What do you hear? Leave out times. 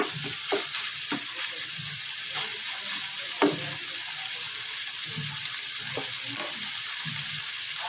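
Meat and scrambled egg sizzling in a nonstick frying pan while a spatula scrapes and stirs it in quick, irregular strokes.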